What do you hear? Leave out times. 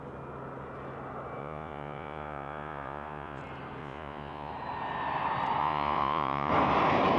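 Boeing 727's three JT8D turbofan engines.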